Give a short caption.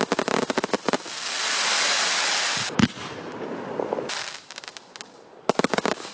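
Fireworks display.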